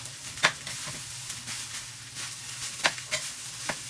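Garlic fried rice frying in a pan while it is stirred and tossed with a metal spatula, the spatula clinking sharply against the pan about half a second in and three times near the end.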